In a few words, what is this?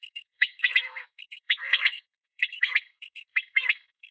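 quail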